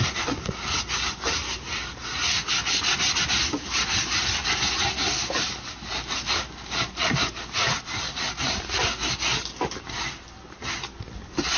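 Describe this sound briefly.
Cloth rag rubbing leather balm into a tooled leather holster in quick back-and-forth strokes, in spells with short pauses.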